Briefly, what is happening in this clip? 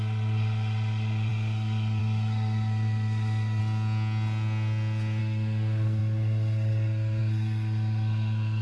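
Vibrating egg-layer concrete machine running with a loud, steady hum, its high-frequency mould vibration for dry-cast concrete.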